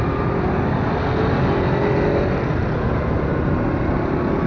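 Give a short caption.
Steady street-traffic noise heard while riding a motorcycle through traffic: the running of small motorcycle and auto-rickshaw engines blended with road noise, with no single event standing out.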